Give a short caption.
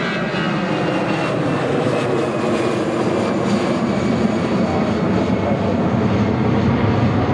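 Airbus A320-214's CFM56 turbofan engines at takeoff thrust as the jet climbs out and passes overhead: a loud, steady rush of jet noise with high whining tones that slide slowly down in pitch.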